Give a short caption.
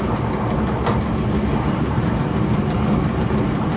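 An SLM Re 420 electric locomotive running at speed, heard from its driver's cab: a steady rumble of wheels and running gear on the track.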